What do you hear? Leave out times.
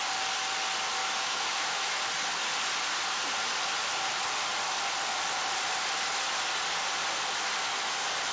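Two cordless impact drivers, a Stanley Fatmax SBI810 and a Craftsman, running together under load as they work large bits into a thick wooden beam. The result is a loud, steady, unbroken mechanical din with a constant whine.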